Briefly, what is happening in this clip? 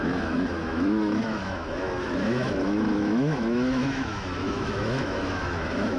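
Dirt bike engine being ridden hard, revving up and down over and over.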